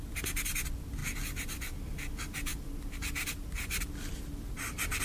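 A pen writing on paper: runs of quick scratchy strokes in short bursts, with brief pauses between them.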